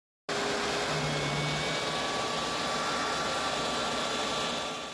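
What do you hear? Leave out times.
Westinghouse J34 turbojet engine running steadily, heard from just behind its exhaust.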